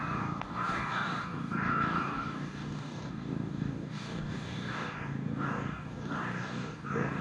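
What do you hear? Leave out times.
Domestic cat purring steadily while it is stroked and rubs against a hand.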